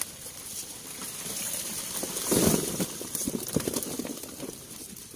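A mass of small live fish flopping and sliding wetly in a mesh net as it is tipped and they pour into a plastic tub, a crackling, pattering rustle with a louder rush about two and a half seconds in.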